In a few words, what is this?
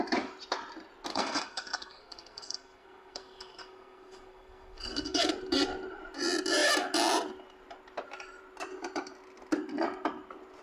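printer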